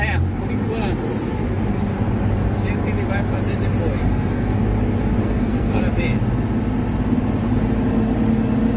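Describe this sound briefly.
Truck engine heard from inside the cab while driving.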